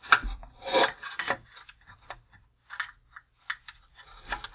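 Metal pliers gripping and squeezing the plastic peg joint of a gun turret mount in a 1988 G.I. Joe Cobra BUGG toy's hull: a sharp click about a third of a second in, scraping in the first second and a half, then scattered light ticks and rubbing of tool on plastic.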